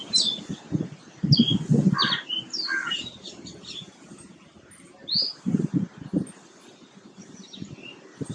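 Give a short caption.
Small songbirds chirping and calling in the background, a scatter of short, sharp high notes.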